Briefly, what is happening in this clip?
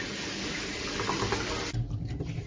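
Kitchen tap running onto fresh parsley, mint and dill in a bowl while hands rinse the herbs.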